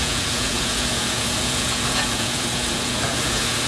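Chopped tomatoes sizzling in hot oil with ginger, onion and garlic in a deep granite-coated pan, stirred with a wooden spatula that taps the pan a few times. A steady low hum runs underneath.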